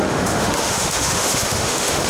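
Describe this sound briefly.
Vehicle engine running steadily under a loud, even rush of road and wind noise.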